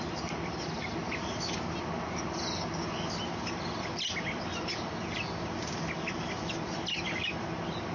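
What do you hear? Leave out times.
A colony of budgerigars chirping and chattering: short, high calls coming in irregular clusters, over a steady low hum.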